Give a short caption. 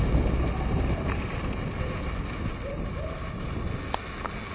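Ride-along noise on a moving bicycle: steady wind rumble on the microphone with the tyres rolling over brick paving, and a few sharp light clicks and rattles from the bike.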